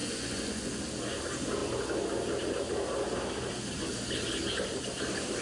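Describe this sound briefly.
Plasma arc of a Langmuir Crossfire Pro CNC plasma table hissing steadily as the torch cuts quarter-inch aluminum sheet.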